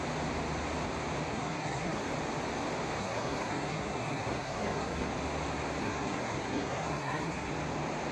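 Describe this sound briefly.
Steady rushing noise of an open-top bus driving through a road tunnel: air and traffic noise echoing off the tunnel walls, with a low engine hum underneath.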